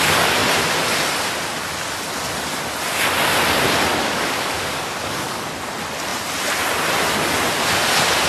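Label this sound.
ocean waves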